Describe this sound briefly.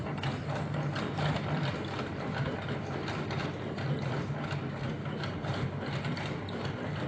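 Small electric motors and plastic gearing of running Faller model fairground rides.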